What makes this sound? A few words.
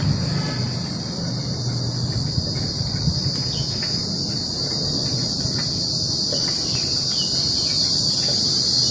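insects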